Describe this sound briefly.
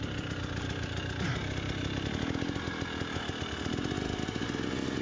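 KTM 300 XC-W dirt bike's two-stroke engine revving up and down on the throttle while the rear tyre spins in loose dirt and rock, throwing dust, as the bike struggles on a rocky climb.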